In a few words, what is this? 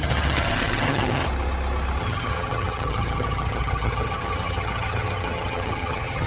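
diesel engine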